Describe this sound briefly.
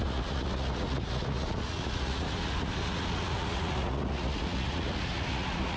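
Steady wind noise on the microphone from riding a 125 cc motorcycle at speed in the rain, with the engine's faint steady tone underneath, drifting slightly in pitch.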